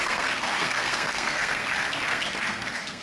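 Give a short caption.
Conference audience applauding after a talk: many people clapping together. The applause holds steady.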